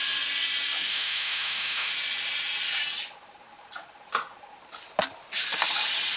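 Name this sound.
retractable landing gear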